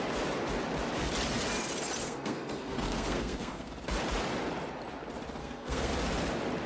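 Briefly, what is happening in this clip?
Rapid, near-continuous bursts of fully automatic assault-rifle fire, with a few short lulls.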